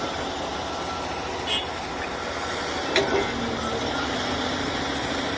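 Caterpillar hydraulic excavator running as it works its bucket, with a few short knocks, the loudest a little after three seconds.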